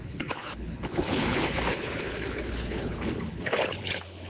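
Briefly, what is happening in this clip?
Water running and sloshing around a spin mop head in its bucket, with scattered knocks from handling.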